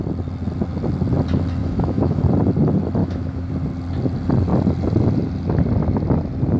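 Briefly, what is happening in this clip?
Diesel engine of a Tata Hitachi EX110 long-reach excavator running steadily with a low hum while the machine works, lifting its bucket from the canal and swinging it to the bank. An uneven rushing noise lies over the engine.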